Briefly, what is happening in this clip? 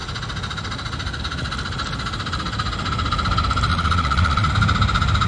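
Model steam locomotive's whistle.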